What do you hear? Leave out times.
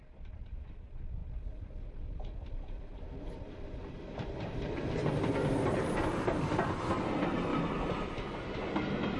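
Steam train hauled by Bulleid Pacific 34053 Sir Keith Park passing close by, its wheels clicking rapidly over the rail joints.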